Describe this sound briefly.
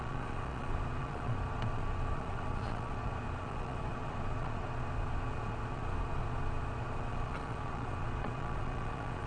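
Steady electrical hum and hiss from the recording setup, with several fixed steady tones and a faint pulsing low drone.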